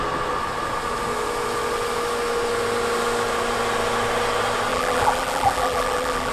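Volvo EWR150E wheeled excavator running its hydraulic snow sweeper: a steady engine-and-hydraulic whine over a rushing hiss. Two short knocks come about five and five and a half seconds in, and the whine dips briefly in pitch near the end.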